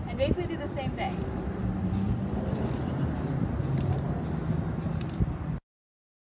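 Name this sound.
spray can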